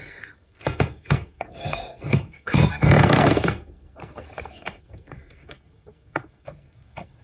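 Westcott sliding paper trimmer cutting a thick stack of planner pages: a few clicks and scrapes as the pages are positioned, then the blade carriage is dragged along the rail for about a second, loud and scraping. The blade tears the paper as much as it cuts it, with shreds of paper ripping off along the edge.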